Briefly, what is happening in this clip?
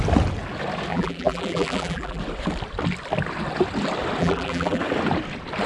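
Sea water slapping and splashing against the hull of a drifting jet ski, with irregular sharp slaps over a steady wash and wind buffeting the microphone.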